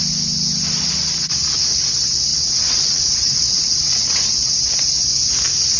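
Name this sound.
insects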